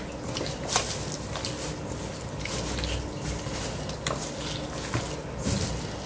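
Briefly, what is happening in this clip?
Gloved hands squishing and turning marinated chicken pieces in a stainless steel bowl: faint wet squelches with scattered small clicks.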